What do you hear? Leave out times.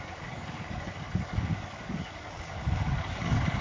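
Diesel locomotive hauling a passenger train as it approaches.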